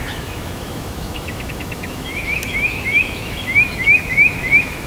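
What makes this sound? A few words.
bird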